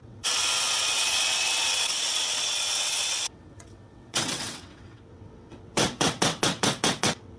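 An angle grinder's cut-off disc cuts through stainless wire mesh for about three seconds with a loud, steady hiss, then stops abruptly. After a single metallic clatter, a hammer taps the cut mesh piece against the steel table in a quick run of about seven strikes near the end.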